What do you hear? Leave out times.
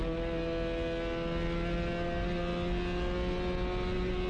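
A race car's engine heard from inside the cockpit, running hard on track.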